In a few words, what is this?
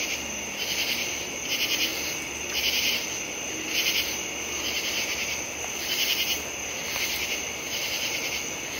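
insect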